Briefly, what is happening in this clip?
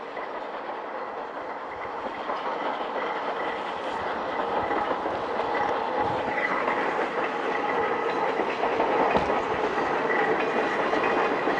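Steam train hauled by JNR Class C11 tank locomotive C11 171 passing under steam with its coaches.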